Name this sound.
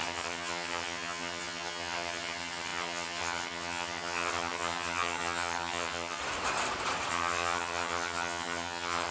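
rain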